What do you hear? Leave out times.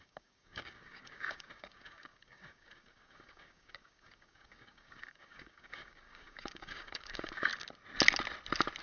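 Mountain bike riding down a dirt downhill trail: tyres running over the ground and the bike clattering over bumps, with frequent sharp knocks.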